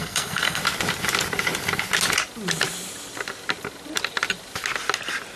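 Irregular clicks and light knocks: handling noise from a video camera being moved and adjusted.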